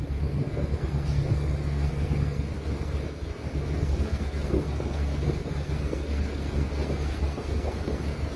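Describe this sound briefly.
A motorboat's engine running steadily with a low hum, over water rushing and splashing along the hull and wind on the microphone.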